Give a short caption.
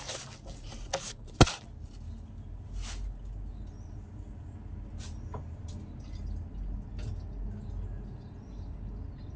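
Water dripping: scattered, irregular sharp drips and taps.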